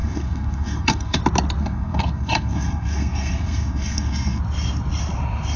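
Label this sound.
pump parts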